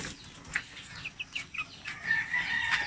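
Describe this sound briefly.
Pigeons flapping their wings in a wire loft.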